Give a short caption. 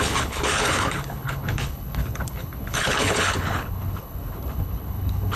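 Light rustling and small clicks of hands handling candies on a gingerbread house.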